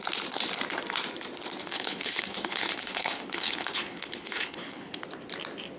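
Foil wrapper of a Pokémon Base Set booster pack crinkling and crackling in the fingers as it is worked open at its sealed top seam. The crackles come thick and fast at first and thin out over the last couple of seconds.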